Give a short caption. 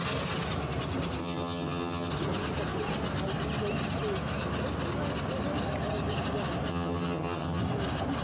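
LMS Jubilee class three-cylinder 4-6-0 steam locomotive working a train in the distance.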